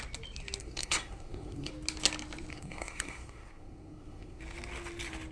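Plastic spice packets crinkling and a plastic spice box being handled, with scattered light clicks and taps. A faint steady tone sounds in the background twice.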